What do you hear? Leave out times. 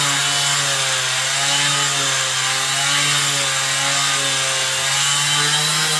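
A machine's motor running steadily: a continuous hum whose pitch wavers slightly.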